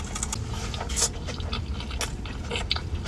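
A man biting and chewing a mouthful of steak taco with cabbage slaw close to the microphone: irregular small clicks and crunches, a few each second.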